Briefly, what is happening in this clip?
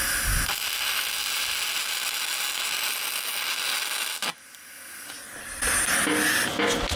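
MIG welding arc laying a tack weld on a mild-steel hinge cheek.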